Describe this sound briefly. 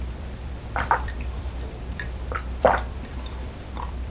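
A person gulping a drink from a glass, close to the microphone.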